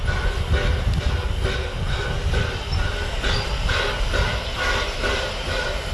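Peppercorn A1 Pacific steam locomotive 60163 Tornado working slowly, its exhaust beating in even chuffs about two and a half times a second over a low rumble.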